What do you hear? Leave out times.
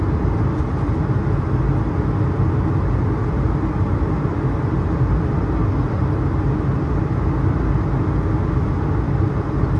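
Steady cabin noise inside an Airbus A220-300 in flight: a continuous low engine drone under the rush of air past the fuselage.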